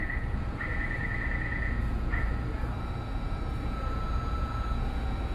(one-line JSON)
{"title": "Sanchong District, New Taipei City - Orange Line (Taipei Metro)", "date": "2013-08-16 12:24:00", "description": "from Daqiaotou station to Sanchong station, Sony PCM D50 + Soundman OKM II", "latitude": "25.06", "longitude": "121.49", "altitude": "16", "timezone": "Asia/Taipei"}